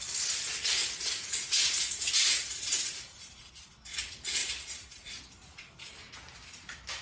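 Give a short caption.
Short, irregular scrapes and rustles with a few sharp clicks, made as a tape measure and lengths of crown molding are handled on the floor.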